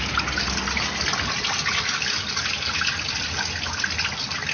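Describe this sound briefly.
Water from a hose running and splashing over small plastic and rubber parts onto a tiled floor: a steady, even splashing hiss, as the washing machine's clogged detergent inlet parts are rinsed clean of dirt.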